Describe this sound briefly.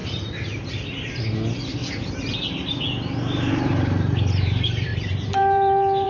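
Birds chirping and twittering continuously.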